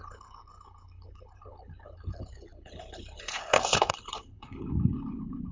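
Plastic tub of water beads crushed under a slowly rolling car tyre: a loud crackling crunch about three and a half seconds in, ending in a sharp snap, then a duller thump about a second later.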